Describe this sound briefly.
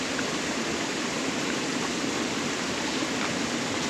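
Steady rushing of a nearby waterfall and stream.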